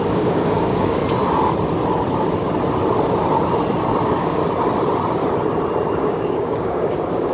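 Steady running noise inside a moving MTR West Rail Line C-Train carriage: an even rumble and hum of the train under way, with no sudden events.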